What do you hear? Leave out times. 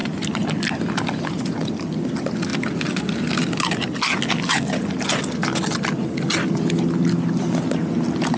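A dog chewing raw food, pork skin among it, from a glass bowl.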